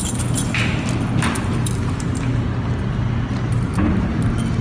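Scattered light clicks and clinks of small hard objects being handled, over a low steady hum.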